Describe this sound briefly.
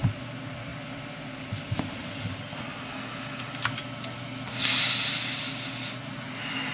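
A desktop computer humming steadily as it reboots.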